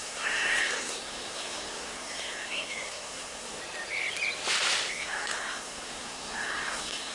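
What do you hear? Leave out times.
A crow cawing.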